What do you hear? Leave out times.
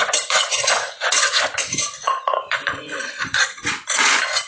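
Wooden pestle pounding and a metal spoon scraping and turning a wet noodle salad in a clay mortar: a fast, continuous run of knocks and clatter with a few brief pauses.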